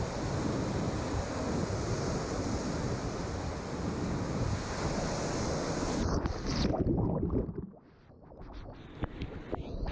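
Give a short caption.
Class IV whitewater rapids rushing and splashing over and around an inflatable packraft, a steady, loud roar of churning water with wind buffeting the microphone.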